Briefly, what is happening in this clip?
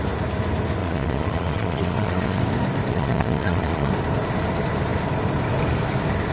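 Inside a minibus driving slowly through street traffic: steady engine and road noise in the cabin.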